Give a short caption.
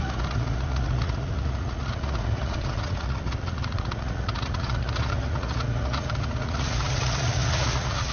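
ATV engine running steadily while riding along, a constant low drone with no let-up.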